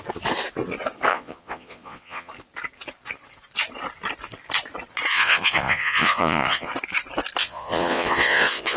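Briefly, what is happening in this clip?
Close-up eating sounds: crisp crunching and chewing of chonggak (ponytail radish) kimchi and spicy instant ramen.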